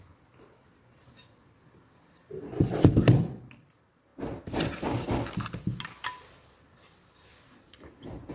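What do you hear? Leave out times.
Handling noise of a circuit board and tweezers on a paper-covered bench: small knocks and clicks.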